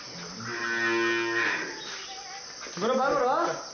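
A humped zebu bull lowing: one long, steady, low moo lasting over a second. About three seconds in, a louder, wavering voice-like call follows.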